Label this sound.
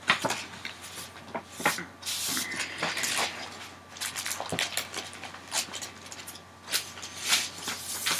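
paper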